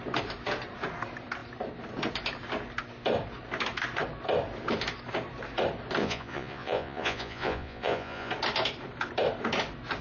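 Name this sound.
hand tools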